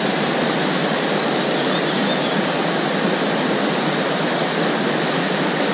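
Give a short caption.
Shallow river running over stony riffles: a steady, even rush of water.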